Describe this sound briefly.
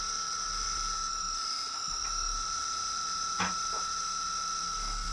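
Brushless motor spinning a 3D-printed gyroscope flywheel at full speed: a faint, steady high whine in two pitches, with a few faint clicks.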